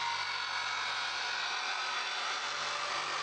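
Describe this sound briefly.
Small corded rotary tool spinning a fibre sanding disc on a mandrel against a cast motorcycle wheel: a steady high whine with the hiss of the disc grinding off old silver paint.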